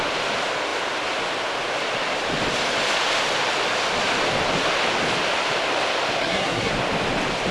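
Wind buffeting the microphone in gusts over a steady wash of breaking surf.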